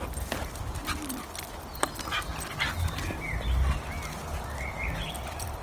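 A dog scrabbling and leaping on bare dirt under a rope swing: scattered sharp clicks and light thuds of its paws, over a steady low rumble.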